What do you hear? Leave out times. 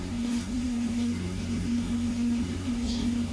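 A steady low hum.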